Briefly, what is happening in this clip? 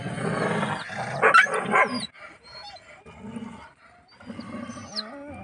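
Free-roaming village dogs vocalizing.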